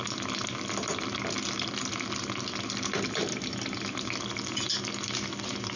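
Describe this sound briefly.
Hot oil sizzling steadily around mini martabak pastries deep-frying in a pot, with a few sharp clicks.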